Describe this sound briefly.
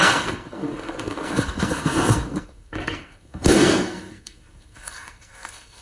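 Hands squeezing and squishing a rubber balloon and wet slime in a glass bowl: three long noisy bursts of handling, with a few sharp clicks between and faint fiddling noises in the quieter stretches.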